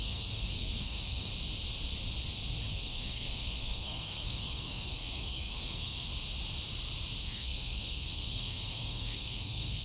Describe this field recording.
Cicada chorus captured in the Summer of 2018 in Alqueva.